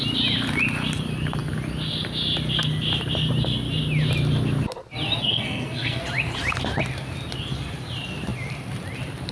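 Outdoor chorus of birds chirping in short falling calls over a steady high insect drone, with a few sharp clicks and leaf rustles as a hand moves through the foliage.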